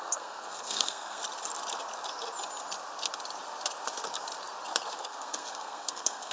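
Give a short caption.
Small birds, Eurasian tree sparrows, pecking at sunflower seeds on a feeder tray.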